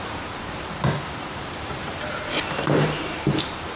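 A few short clicks and light knocks from hands working small parts and a screwdriver over an open laptop. The loudest knock comes about three seconds in.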